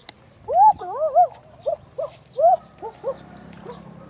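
White domestic ducks, held and carried by hand, giving a quick run of short calls starting about a second in, loudest in the first few, then thinning out.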